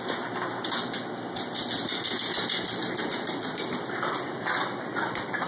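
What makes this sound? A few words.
dog claws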